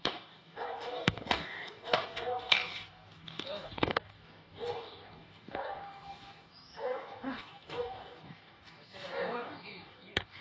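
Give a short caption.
Badminton rally: several sharp pops of rackets striking a shuttlecock at irregular intervals, with players' voices between the hits.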